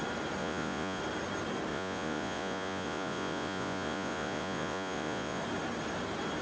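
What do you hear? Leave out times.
Steady loud roar of a 3200 mm copy-paper making machine running, with several constant high whining tones over the noise.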